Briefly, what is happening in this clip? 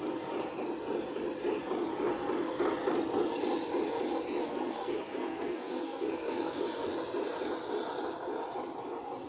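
O scale model trains running on the layout's track.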